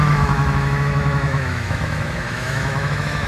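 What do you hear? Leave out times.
Snowmobile engine running with the throttle worked up and down.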